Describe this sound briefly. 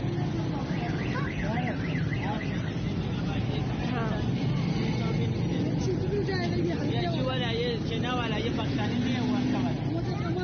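Busy open-air market: scattered background voices over a steady low rumble and hum.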